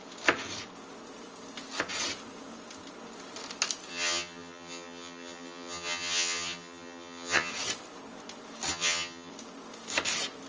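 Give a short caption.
Paring knife slicing a parsnip into thin rounds on a wooden cutting board.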